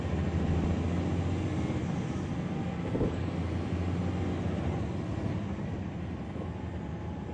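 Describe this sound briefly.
Caterpillar C13 ACERT diesel engine of a NABI 40-SFW transit bus, heard from inside at the back, running steadily.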